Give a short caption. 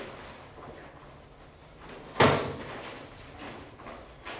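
Taekwondo kicks striking hand-held pads.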